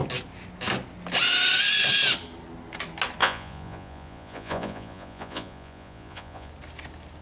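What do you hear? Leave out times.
Cordless drill/driver backing out Phillips screws from a plastic cover.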